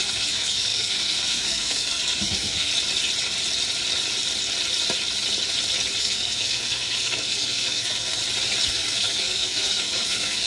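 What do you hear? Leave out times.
Chicken sizzling steadily in an enameled cast iron Dutch oven, an even hiss with no break.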